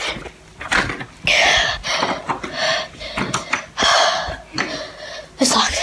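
Out-of-breath gasps and hard breathing in several short bursts, after a run. A couple of sharp clicks also sound, about half a second in and about three and a half seconds in.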